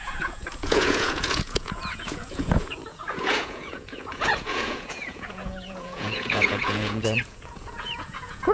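Chickens clucking and squawking, with one loud call near the end.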